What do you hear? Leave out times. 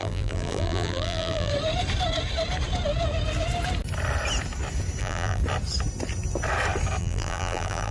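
Electric drive motor and gears of a small RC rock crawler whining as it climbs rock, the pitch wavering up and down with the throttle.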